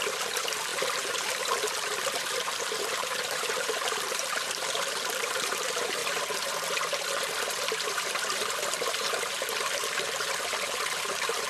Walking Holme Water Trough and drain
A water trough on Kilnbent Road, nearBrownlowhill reservoir
18 April 2011, 13:00